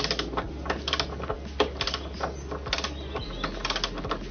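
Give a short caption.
Ratcheting torque wrench clicking in short irregular runs as it is swung back and forth, unscrewing an already-loosened bolt on top of a car's strut tower.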